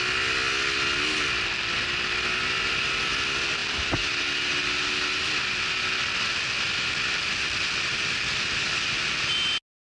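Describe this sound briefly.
Suzuki Gixxer single-cylinder motorcycle engine accelerating hard through the gears at full throttle, its note climbing steadily in each gear and dropping at three upshifts, over a steady hiss of wind and road noise.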